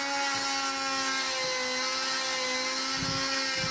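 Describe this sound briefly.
Corded Dremel rotary tool running steadily as it grinds a dog's nails, a constant high whine.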